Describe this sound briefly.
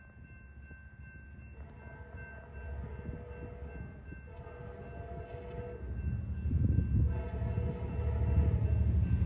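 Horn of an approaching Amtrak California passenger train's diesel locomotive, sounding a series of long and shorter chime blasts for the grade crossing.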